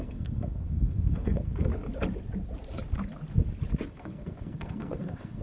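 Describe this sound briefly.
Low rumble of wind on the microphone and water around a small open fishing boat, with scattered knocks and rattles as a wire-mesh fish pot is hauled up against the hull.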